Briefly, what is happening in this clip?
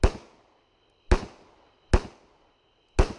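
Semi-automatic pistol fired in a low-light practical pistol stage. It starts on a shot-timer beep.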